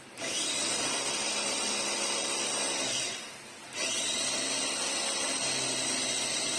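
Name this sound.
food chopper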